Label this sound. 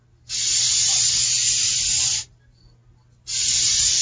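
spray can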